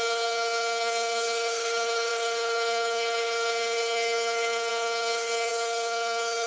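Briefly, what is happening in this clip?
ACA Cyclone 120 naturally aspirated omnidirectional outdoor warning siren sounding a steady tone at full speed during a test, its pitch holding level without winding down.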